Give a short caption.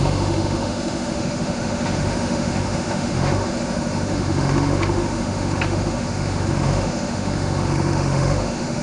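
JCB 3DX backhoe loader's diesel engine running steadily while its backhoe arm digs and dumps soil, the engine note swelling slightly now and then as the hydraulics take load.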